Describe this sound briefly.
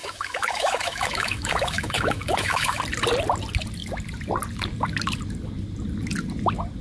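Carp feeding on bread at the water's surface.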